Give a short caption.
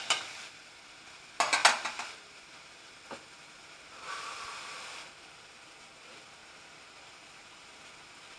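Diced pork chop pieces sizzling in a stainless steel skillet while a utensil stirs them.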